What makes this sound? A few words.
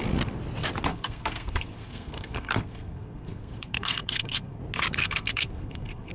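hand blender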